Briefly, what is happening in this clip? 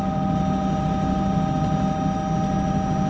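Steady drone and constant whine of a helicopter's engine and rotor system, heard from on board.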